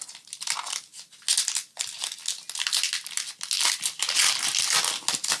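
Foil wrapper of a Pokémon booster pack crinkling and tearing as it is pulled open by hand, in uneven bursts of crackle.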